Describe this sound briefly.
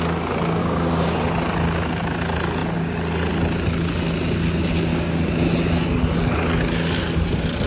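Helicopter overhead, heard from a person hanging beneath it on a long line: a steady rotor and engine drone with a low hum.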